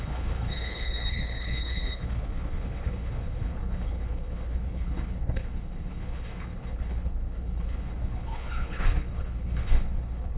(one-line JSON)
{"title": "Sanyi Township, Taiwan - Local Train", "date": "2013-10-08 10:30:00", "description": "from Tongluo Station to Tai'an Station, Binaural recordings, Zoom H4n+ Soundman OKM II", "latitude": "24.39", "longitude": "120.77", "altitude": "374", "timezone": "Asia/Taipei"}